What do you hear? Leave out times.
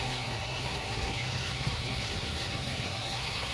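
Homemade band sawmill running steadily while its blade saws through a waru log: a constant low hum from the drive under an even hiss of cutting, with no change in level.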